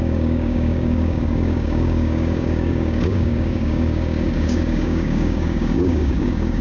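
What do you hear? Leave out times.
Kawasaki Z750's inline-four engine with an SC-Project aftermarket exhaust, running at low, steady revs.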